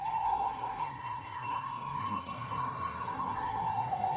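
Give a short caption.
An emergency vehicle's siren wails in a slow cycle: its pitch drops quickly.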